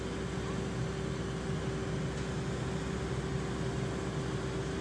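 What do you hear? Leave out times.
A vehicle engine idling steadily: a low rumble under a constant hum.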